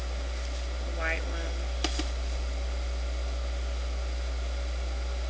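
Loud, steady low electrical hum on the recording, with a short murmur of a voice about a second in and a single click about two seconds in. The sound cuts off suddenly near the end.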